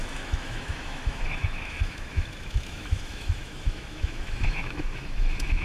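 Wind noise and irregular low thumps on a handlebar-mounted camera's microphone as a bicycle rides along a road.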